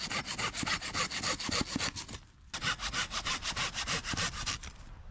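Hand saw cutting through a thin wooden pole with bark, in quick back-and-forth strokes. The strokes pause briefly about two seconds in, resume, and stop about five seconds in, leaving quieter rustling.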